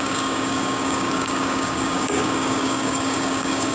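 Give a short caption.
Sliced hot dogs bubbling and sizzling in a soy sauce and sugar glaze in a stainless pan as they caramelize, stirred with a wooden spatula, over a steady low hum.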